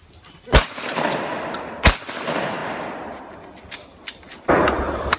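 Two shotgun shots about a second and a quarter apart, each followed by a long rolling echo, fired at clay targets. A few light clicks and a rustle come near the end.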